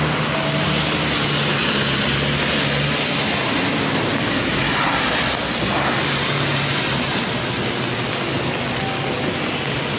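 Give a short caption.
Steady rain falling on wet pavement, with a low engine hum from vehicles that comes and goes underneath.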